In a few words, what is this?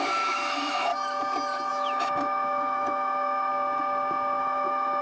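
angle grinder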